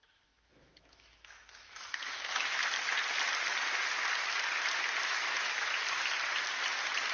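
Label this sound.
audience applause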